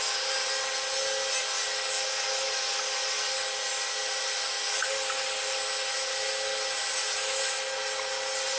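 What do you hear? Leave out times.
Hot air gun running steadily: a motor hum with a few steady tones over the hiss of blown air.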